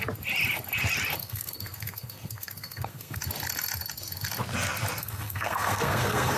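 A spinning reel and kayak gear clicking and rattling while a hooked bass is reeled in beside a kayak, with water splashing louder near the end as the fish comes to the net.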